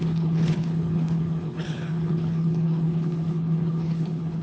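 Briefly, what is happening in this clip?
Airbus A319 jet engines running steadily, heard inside the cabin as the airliner rolls along the runway after landing: a constant low hum with a higher steady tone over rushing noise.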